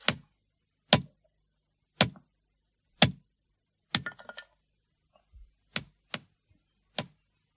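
A series of sharp knocks, about one a second at first. A short rattling cluster comes about four seconds in, and four more knocks follow, unevenly spaced.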